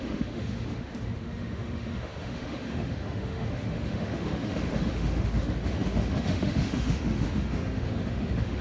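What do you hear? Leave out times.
Freight train tank cars rolling past with a steady rumble, their wheels clacking over the rail joints.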